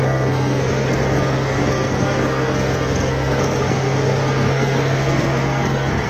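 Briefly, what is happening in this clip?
Small petrol engine running steadily at one constant speed, with no revving or change in pitch.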